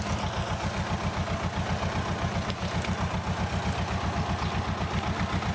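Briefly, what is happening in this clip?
Two-cylinder air-cooled diesel of a T-16 self-propelled chassis running steadily with a fast, even chugging beat.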